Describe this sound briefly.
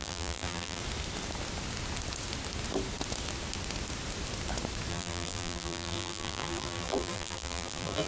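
Borscht simmering and sizzling in a cast-iron Dutch oven over a campfire, stirred with a wooden spoon, with many scattered sharp clicks.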